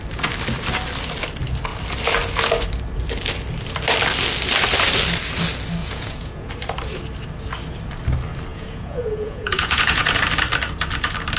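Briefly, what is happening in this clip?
A single sharp knock.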